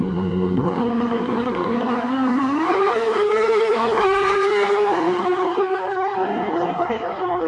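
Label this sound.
motorcycle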